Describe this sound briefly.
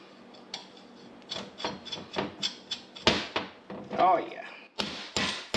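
Metal clinks and knocks as a cast wheel hub and its studs are handled on a steel workbench.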